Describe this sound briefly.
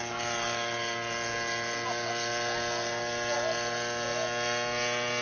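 Small petrol engine of a motorised beer crate running at a steady, unchanging speed, slowly growing louder.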